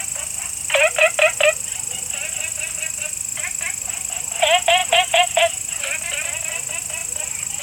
青蛙阿婆家, Taomi Ln., Puli Township - Frog and Insect
In the bush, Frog calls, Insect sounds
Zoom H2n MS+XY